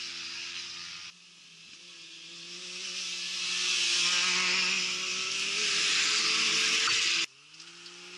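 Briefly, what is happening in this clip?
Side-by-side racing buggies' engines revving hard as they pass on a dirt track, the pitch climbing and dropping again and again with throttle and gear changes, over a steady hiss.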